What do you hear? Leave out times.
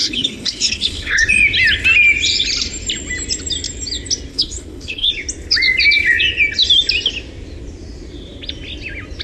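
Wild songbirds chirping and singing in repeated bursts of quick, high notes, with short gaps between the bursts.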